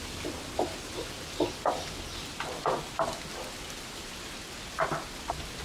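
Irregular light taps and clicks over a faint steady hiss, loudest about two, three and five seconds in.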